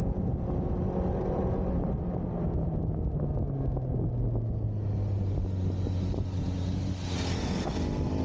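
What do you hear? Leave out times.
Motorcycle engine running under way, with wind rushing over the microphone.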